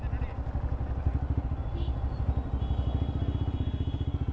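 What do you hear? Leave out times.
Motorcycle engine running steadily under way, heard from on board, with an even, rapid run of exhaust pulses.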